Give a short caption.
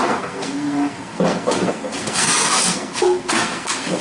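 Handling noise from unpacking.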